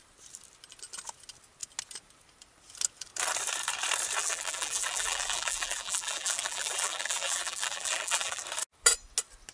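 Light clicks and clinks of small gear being handled, then a steady hiss that starts suddenly about three seconds in and cuts off abruptly near the end, followed by a few more clicks.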